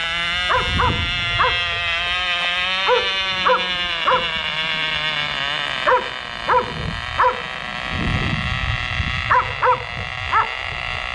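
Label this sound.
model engine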